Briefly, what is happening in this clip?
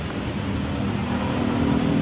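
Steady outdoor background noise: a low rumble like distant traffic, with faint high-pitched buzzing that comes and goes.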